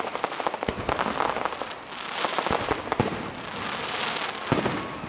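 Fireworks going off: rapid crackling from glittering crackle bursts, then hissing, and a sharp bang about four and a half seconds in.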